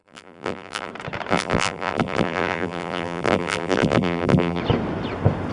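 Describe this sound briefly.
Fireworks display: an irregular series of sharp bangs from shells launching and bursting.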